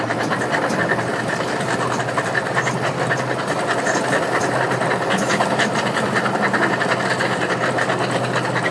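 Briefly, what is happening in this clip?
Boat outboard motor idling with a steady, fast rattling pulse. The engine is smoking and making a lot of noise.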